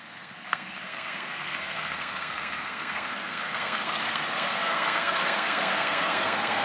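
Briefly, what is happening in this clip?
John Deere 6140R tractor towing a grain trailer drives past across a stubble field.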